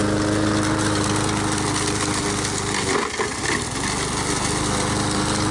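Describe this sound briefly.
Gasoline walk-behind push lawn mower engine running steadily under load while mowing.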